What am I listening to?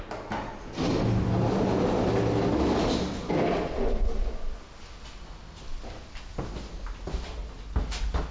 Soundscapes > Urban
Elevator noises
Me taking the elevator up and down, you can hear the doors opening and closing and some elvator noises as it goes up and down.